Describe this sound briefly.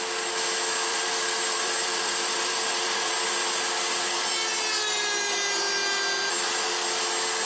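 Router in a router table running a small drawer lock bit, a steady high whine, cutting half-inch drawer sides held upright against the fence. Its pitch sags a few times as a board is pushed through and the cut loads the motor.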